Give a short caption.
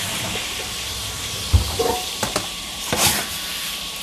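Kitchen tap running steadily into a cooking pot in a sink as rice is rinsed for cooking.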